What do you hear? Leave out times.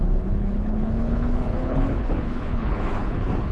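BMW M140i's turbocharged 3.0-litre straight-six heard from inside the cabin, pulling under load on the road with loud tyre and road noise.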